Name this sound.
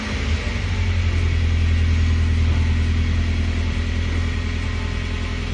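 car engine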